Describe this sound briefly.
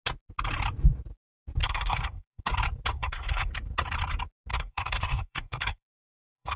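Computer keyboard typing in quick runs of keystrokes, broken by short pauses.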